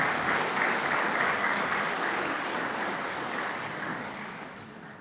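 Audience applauding, the clapping dying away gradually over the last couple of seconds.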